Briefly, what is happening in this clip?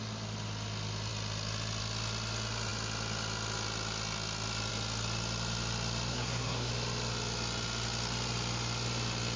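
Al Ghazi 65 hp tractor's diesel engine running steadily under load while pulling a heavily loaded trailer.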